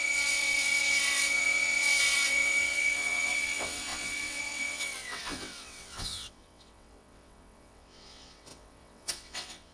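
Small electric rotary tool running at a steady high speed, then spinning down and stopping about five and a half seconds in. A couple of light clicks follow near the end.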